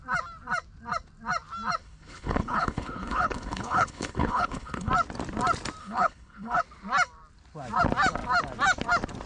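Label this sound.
goose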